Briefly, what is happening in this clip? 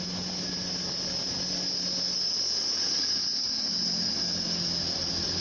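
Diesel passenger train passing through a station at speed, with a low engine note under a high, steady ringing from the wheels on the rails.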